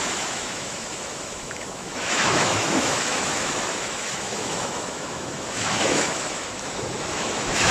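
Small waves breaking and washing up the beach at the water's edge, surging three times with foam rushing in between quieter lulls.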